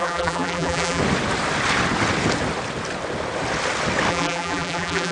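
Wind buffeting the microphone over sea surf washing against rocks, a steady rushing that swells and eases every second or two.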